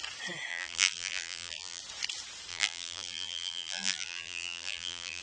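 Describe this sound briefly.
Camera handling noise: a rain jacket's fabric rubbing against the microphone with scattered clicks and knocks, over a steady low wind rumble.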